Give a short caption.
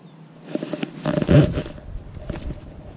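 Handling noise from a baitcasting rod and reel during a jerkbait retrieve: small clicks.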